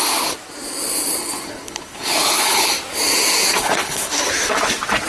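A man breathing hard, three long, hissing breaths in and out, followed by a run of sharp clicks and scrapes near the end.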